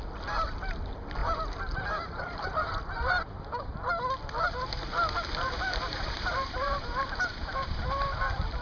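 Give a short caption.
A large flock of geese honking continuously, many calls overlapping.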